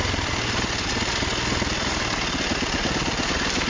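Single-cylinder enduro motorcycle engine running steadily at a low, even pace, heard close up from the rider's position.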